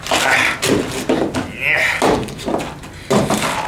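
A man's voice, indistinct, mixed with a few knocks of objects tumbling about in a wicker basket.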